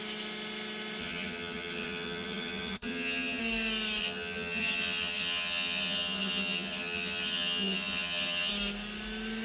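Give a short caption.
Micro rotary tool grinding a stone: a steady motor whine that sags in pitch when the bit is pressed in, with a hissing grind that comes and goes as the bit touches the stone.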